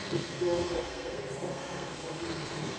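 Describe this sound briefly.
Indistinct voices talking in a gym hall.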